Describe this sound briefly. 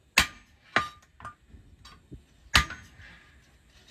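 Hammer blows during heavy truck tyre work.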